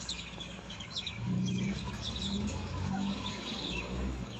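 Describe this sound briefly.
Small birds chirping busily, with many short, quick, falling high chirps overlapping.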